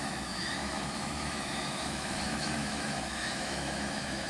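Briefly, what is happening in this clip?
Large six-rotor agricultural spraying drone with 75 cm propellers hovering, its rotors giving a steady multi-toned drone whose pitches drift up and down as the motors adjust to hold position.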